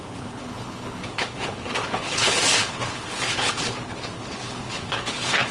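Paper instruction sheet rustling and crinkling as it is handled and turned over, in a run of irregular bursts from about a second in until near the end, loudest around two and a half seconds in and again near six.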